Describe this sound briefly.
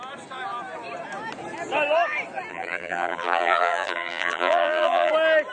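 Several raised voices shouting short calls over background chatter.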